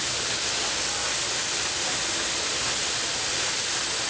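Steady, loud hissing rush of a 1904 Metropolitan Extra First Class steam fire engine at work pumping.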